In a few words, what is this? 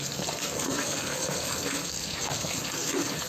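food splashing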